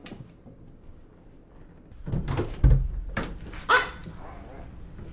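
A door opens with a low thump, then several short dog-like barks and whimpers sound from the room, the loudest about four seconds in.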